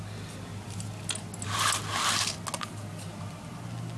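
Horizontal window blinds being handled shut: a short rustling clatter of the slats about two seconds in, with a few light clicks, over a steady low hum.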